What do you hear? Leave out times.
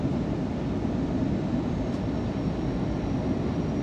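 Steady engine and airflow noise inside the passenger cabin of an Airbus A320 descending on approach to land, even and unchanging.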